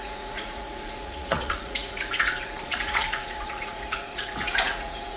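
Wooden spoon stirring brothy rice in a large stainless-steel pot: faint, irregular sloshing and light clicks of the spoon in the liquid, over a faint steady hum.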